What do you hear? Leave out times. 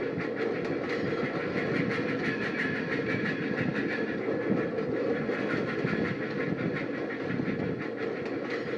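Toy train running along its track with a steady rumble and rapid fine clicking of the wheels on the rails.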